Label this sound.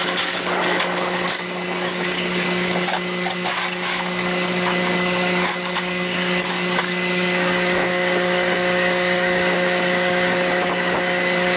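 winch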